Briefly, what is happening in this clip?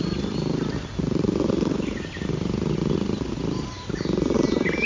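A grey Russian Blue-type cat purring steadily close to the microphone.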